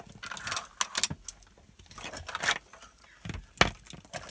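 Small plastic toys being handled and knocked on a wooden floor: irregular clicks and taps with faint rustling, the sharpest knock a little under four seconds in.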